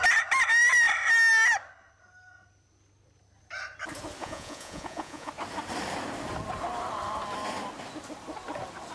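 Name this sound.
rooster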